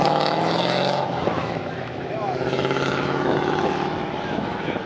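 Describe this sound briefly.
Drift car's engine revving hard as it accelerates away, its pitch rising and falling with each gear and throttle change.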